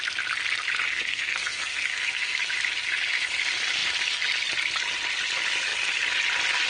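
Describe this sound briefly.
Breaded mahi mahi fish fingers deep-frying in hot oil in a cast-iron skillet: a steady, dense crackling sizzle. The oil is hot enough that the breading cooks rather than soaking up oil.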